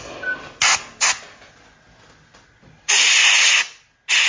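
Dental air-water spray syringe hissing in spurts: two short puffs about half a second in, then two longer sprays of about a second each near the end.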